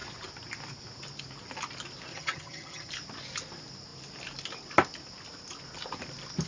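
People eating fried chicken and rice with their hands: chewing, lip smacks and many small scattered clicks, with one sharper click about four and a half seconds in.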